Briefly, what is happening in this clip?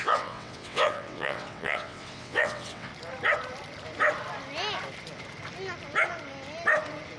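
A flock of domestic geese honking.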